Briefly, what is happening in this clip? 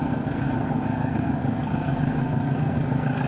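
Diesel-hauled passenger train running, heard from an open coach window.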